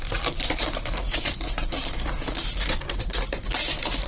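Plastic wrapping on a cardboard box crinkling and crackling as it is torn open, in a run of quick irregular snaps and rustles, with a louder burst near the end.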